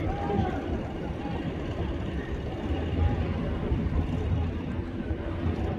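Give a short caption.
Boat engine running nearby with a low steady rumble, under faint distant voices.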